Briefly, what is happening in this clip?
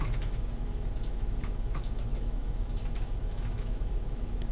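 Computer keyboard keys pressed now and then, as scattered single clicks, over a low steady hum.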